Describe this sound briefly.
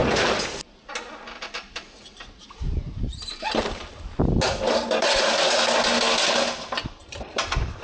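A manual pallet jack being pulled with a loaded pallet, its wheels rumbling over the floor and the load rattling.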